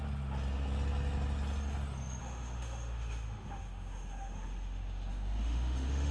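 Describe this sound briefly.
Caterpillar D6R XL bulldozer's diesel engine working as the machine clears brush, its pitch rising and falling several times as it revs up and down.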